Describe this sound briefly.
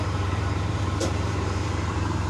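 Amazon riverboat's diesel engine running with a steady low drone, heard from on deck, over an even hiss of wind and water. A few faint clicks come through now and then.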